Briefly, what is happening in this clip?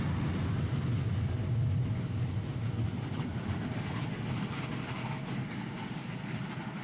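Work train hauled by two ÖBB class 1116 Taurus electric locomotives running past, with a steady loud rumble of wheels on the rails.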